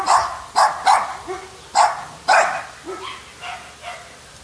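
Small dogs barking in a run of short, sharp barks, about two a second, growing fainter near the end.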